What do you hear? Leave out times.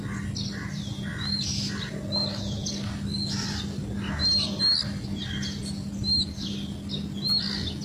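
Oriental magpie-robin calling.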